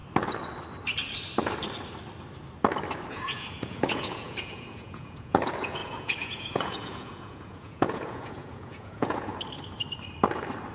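Tennis rally on a hard court: sharp pops of rackets striking the ball, alternating louder and softer every second or so, mixed with ball bounces and short high squeaks of tennis shoes on the court.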